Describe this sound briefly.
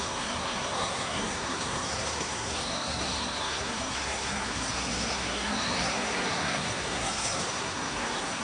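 Outdoor ambience with small birds chirping on and off throughout over a steady background hiss, and faint distant voices.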